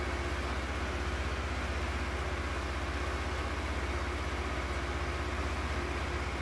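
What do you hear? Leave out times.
Tractor engine running steadily from the driver's seat, with a constant low rumble, while it tows and drives a Fahr KH 4 rotary hay tedder.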